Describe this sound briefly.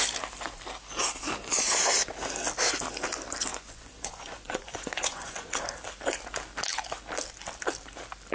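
Close-miked biting and chewing of baked cheese-and-corn-topped bread: a steady, irregular run of crunchy bites and many sharp crackles.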